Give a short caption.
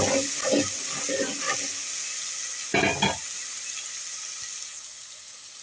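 Garlic-ginger paste and cumin seeds sizzling in hot oil as they are sautéed, with a steady hiss. A metal slotted spoon scrapes and clinks against the metal pot in several spells of stirring.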